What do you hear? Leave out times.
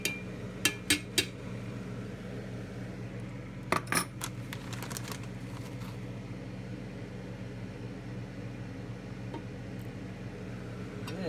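Sharp metal-on-metal clinks and knocks as a freshly cast lead disc is worked out of its small metal cup mold against a stainless steel pan. There are a quick run of light clinks.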